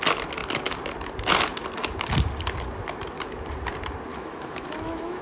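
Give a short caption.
Lay's crisp packet crinkling and crackling as it is handled and torn open.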